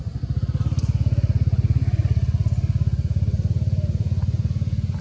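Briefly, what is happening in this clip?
A motor engine running steadily.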